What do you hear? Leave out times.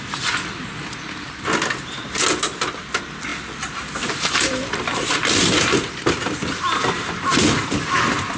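Coleman Natural Mosaic aluminium folding table being opened and set up: scattered clicks, knocks and rattles from its metal frame and legs, with rustling on the groundsheet in between.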